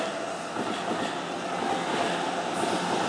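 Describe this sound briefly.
Keihin-Tohoku Line E233 series electric trains passing on the tracks below: wheels clacking over rail joints and points with a steady whine.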